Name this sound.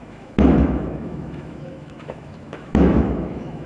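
thump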